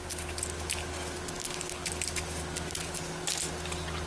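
Scattered small ticks and clicks of a fine screwdriver working tiny screws into an SG90 micro servo's plastic case, irregular and faint.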